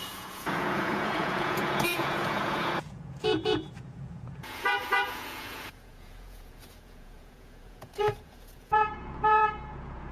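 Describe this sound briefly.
Car horns from several vehicles, including a Honda, a Toyota and a Hummer H2, sounding in a string of about ten short toots at different pitches. A stretch of steady loud noise sits between the first toots.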